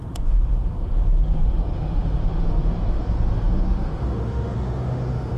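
A few short crackles, then a deep low rumble that swells in suddenly about half a second in and eases off over the last two seconds.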